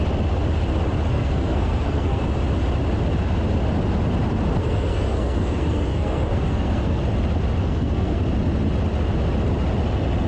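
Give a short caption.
Cruiser motorcycle engine running steadily while riding at a constant speed, with wind rushing over the handlebar-mounted camera's microphone.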